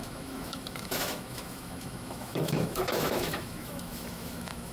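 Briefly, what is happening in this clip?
A storm door being worked open and let swing shut: a sharp latch click.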